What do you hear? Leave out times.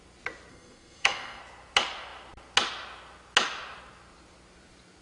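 Blows of a hand tool at a tree being felled: one faint knock.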